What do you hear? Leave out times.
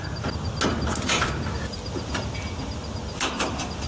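Side cutters snipping the plastic ties that hold misting tubing to an air-conditioner condenser, a sharp click with each cut, about six in all.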